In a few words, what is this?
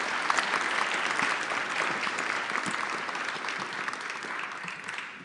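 audience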